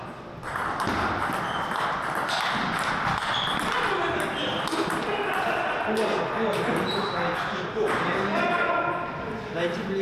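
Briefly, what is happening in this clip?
Table tennis rallies: the ball clicking off rubber-faced rackets and pinging as it bounces on the table, in quick irregular runs of hits with short pauses between points. Voices murmur in the background.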